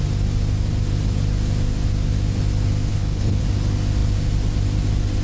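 Steady low electrical hum with an even hiss under it, unchanging throughout: the background noise of an old recording between spoken phrases.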